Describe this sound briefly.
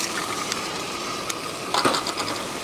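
Stir-fry sizzling in a carbon steel wok, with a wooden spatula clacking and scraping against the wok as it is stirred and tossed.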